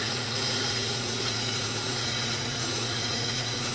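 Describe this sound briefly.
Horizontal bandsaw running in the vertical position, its blade cutting through square steel tubing fed by hand, over the steady hum of its electric motor.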